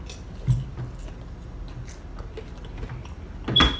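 Someone chewing crunchy caramel popcorn: faint, scattered crunches and clicks, with one louder crackle near the end.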